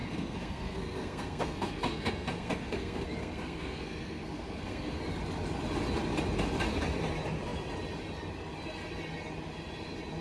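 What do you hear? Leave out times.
Freight hopper cars of a long unit train rolling past close by: a steady rumble of steel wheels on rail, with runs of rapid clicking as wheels cross rail joints.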